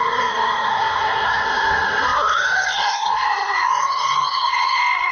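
Fire engine sirens sounding together. One winds slowly down in pitch throughout, while a second sweeps up in a long wail about two seconds in, peaks and begins to fall. A harsh, buzzy horn tone cuts in near the end.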